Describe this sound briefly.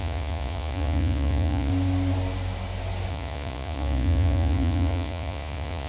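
DIY CNC vertical mill's spindle and end mill roughing an aluminium plate under flood coolant.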